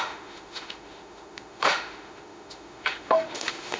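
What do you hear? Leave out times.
Axe chopping a thin wooden pole laid across a fallen log: sharp, irregular knocks of the blade biting into the wood.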